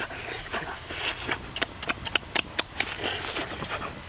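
Close-miked eating: wet chewing, lip-smacking and crunching as a mouthful of roasted meat is bitten and chewed, a string of irregular sharp clicks.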